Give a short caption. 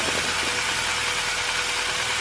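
Police motorcycle engine running steadily as the bike is ridden, with continuous engine and road noise.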